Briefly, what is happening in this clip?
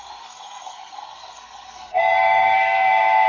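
Multi-tone train horn.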